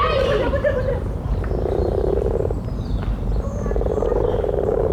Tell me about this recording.
Dell pocket Park pond, mating frogs, kids playing in the playground